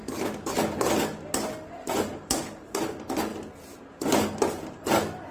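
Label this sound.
spatula scraping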